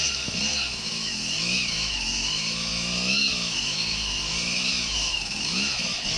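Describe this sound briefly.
Off-road motorcycle engine revving up and down repeatedly as the throttle is worked, over a steady high hiss.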